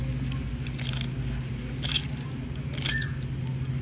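Tortoise biting and chewing a spineless prickly-pear cactus pad: crisp, wet crunches about once a second, five in all, over a steady low hum.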